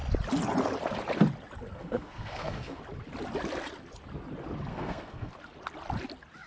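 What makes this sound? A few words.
kayak paddle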